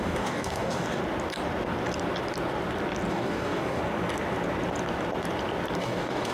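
A toddler chewing food, soft scattered mouth clicks through the chewing.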